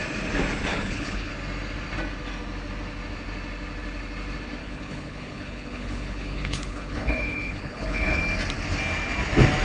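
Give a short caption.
Diesel engines of a tipper truck and a mini excavator running under load as the small excavator tries to pull the truck out of the mud, swelling a few times.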